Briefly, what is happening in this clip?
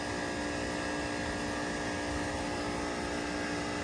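Daikin AGZ air-cooled chiller running with one 43 hp compressor on circuit one and four condenser fans at about 30 percent: a steady hum made of several held tones over an even hiss.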